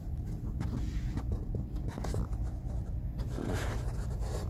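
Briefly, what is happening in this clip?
Scattered small clicks and short scratchy rustles over a steady low hum.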